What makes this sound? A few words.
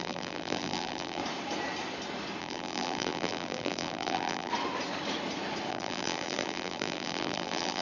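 freight train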